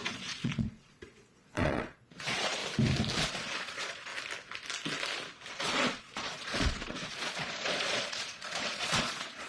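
A single sharp knock about two seconds in, then a plastic bag of flour tortillas crinkling steadily for several seconds as it is opened and tortillas are pulled out.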